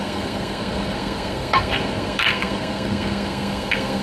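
Snooker balls being struck: a sharp click of cue on cue ball about halfway through, then a quick cluster of clacks as balls collide, and one more light click near the end, in a quiet arena.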